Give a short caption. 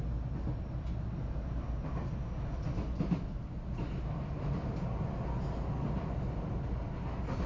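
Local electric train running between stations, heard from inside the passenger car: a steady low rumble of wheels on rail, with scattered clicks of the wheels over rail joints.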